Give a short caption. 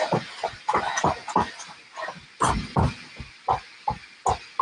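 Feet thudding on a floor mat in quick, uneven runs during high knees and mountain climbers.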